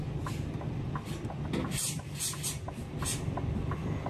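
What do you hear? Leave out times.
Delivery lorry's diesel engine running steadily as the lorry is manoeuvred slowly, with a regular ticking throughout.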